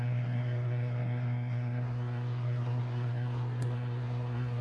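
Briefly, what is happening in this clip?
Gas chainsaw running steadily at high speed while cutting through a large oak trunk, with an even, unbroken engine note.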